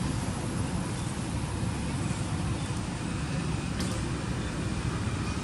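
Steady low rumbling background noise with no distinct animal calls.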